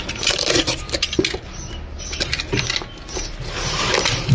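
Box cutter blade slicing through packing tape and cardboard: irregular scratching and crackling with sharp clicks.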